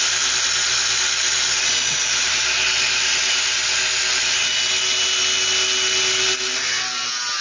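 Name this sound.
angle grinder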